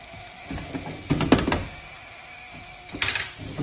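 A metal fork scraping and knocking pieces of fried chicken around a nonstick grill pan: a run of clattering strokes about a second in, then a sharp metallic clink about three seconds in and another knock near the end as the pan is handled.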